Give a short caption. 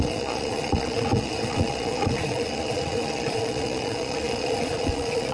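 Kitchen knife chopping a red onion on a wooden cutting board: a run of quick, sharp taps of the blade hitting the board, in bursts, over a steady background hum.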